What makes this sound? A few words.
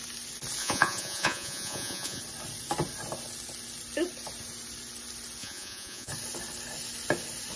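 frying vegetables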